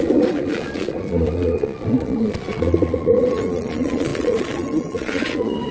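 Many domestic pigeons cooing together, overlapping low coos with no break, with two brief low rumbles in the first half.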